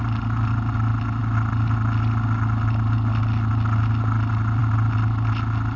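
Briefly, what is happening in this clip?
Honda Transalp V-twin motorcycle engine droning steadily at a constant cruising speed, with wind noise rushing over the microphone.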